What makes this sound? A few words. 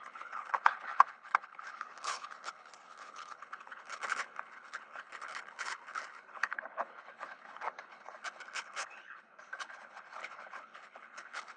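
scrubbing brush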